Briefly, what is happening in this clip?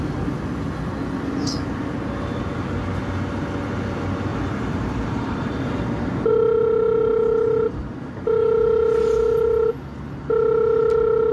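Road and engine noise inside a moving car.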